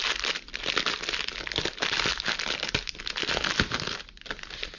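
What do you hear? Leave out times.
Plastic packaging crinkling as hands unroll and handle a strip of small plastic bags of diamond-painting drills in a clear plastic sleeve.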